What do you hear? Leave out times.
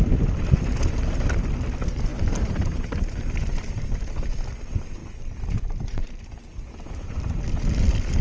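Wind buffeting the microphone as a Canyon Spectral AL 7.0 EX full-suspension mountain bike descends fast, its tyres rolling over loose gravel and dirt. Brief knocks and rattles come from the bike over bumps.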